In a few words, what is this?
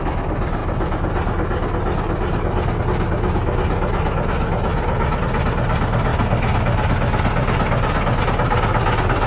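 tractor engine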